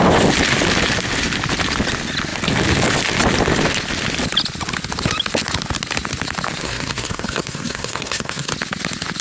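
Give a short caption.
Mountain bike riding down a rough trail: tyres rolling over rock and gravel with a steady run of rattles, clicks and squeaks.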